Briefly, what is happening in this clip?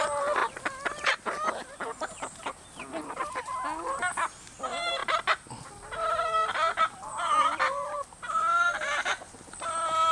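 A flock of backyard chickens clucking.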